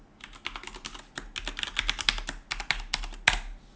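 Computer keyboard being typed on: a quick run of keystrokes entering a password, ending with one harder keystroke near the end.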